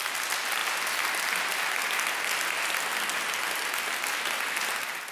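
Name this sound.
applause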